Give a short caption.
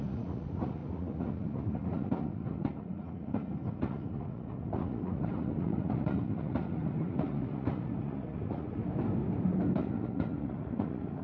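A train of passenger coaches rolling past at close range: a heavy rumble with repeated sharp clicks of wheels over rail joints.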